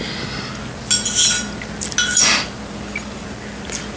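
A wine bottle being pulled out of its styrofoam shipping insert: two short squeaky rubs about a second apart.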